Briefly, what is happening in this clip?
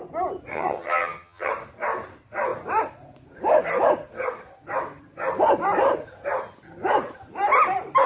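A dog barking over and over in short calls.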